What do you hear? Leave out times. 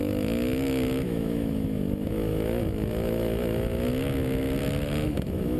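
Dirt bike engine heard from on board while riding a trail, its pitch rising and falling repeatedly as the throttle opens and closes through the gears.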